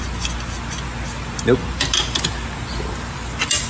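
Light metallic clicks and clinks of a threaded axle bolt, its nuts and washers being worked loose from a bike fork's dropouts: a few sharp ticks about two seconds in and one sharper click near the end, over a steady low hum.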